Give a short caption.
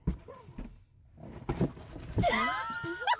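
A person's voice: a short cry, a couple of knocks against something solid.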